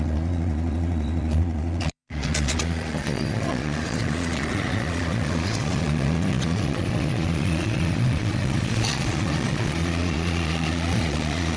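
Car engine idling, heard from inside the cabin, as a steady low hum. After a brief cut about one and a half seconds in, the car is driving along, with engine rumble and road noise and a few clicks just after the cut.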